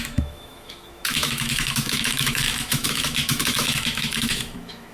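Rapid typing on a computer keyboard: a quick, steady run of keystrokes starting about a second in and stopping a little before five seconds.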